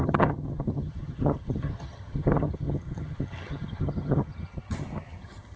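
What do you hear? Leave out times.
A livestock lorry pulling away with a loud low rumble and scattered knocks.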